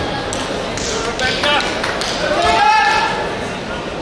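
Voices echoing in a large sports hall, one raised voice calling out loudly about three seconds in, with a few sharp knocks or claps in the first half.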